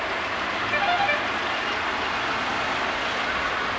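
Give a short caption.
Street traffic noise around a busy roundabout, with cars driving past and a few short car-horn toots.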